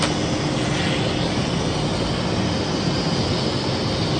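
Kai Deng K-60 X-Fighter quadcopter's motors and propellers running steadily in flight: an even buzzing hum.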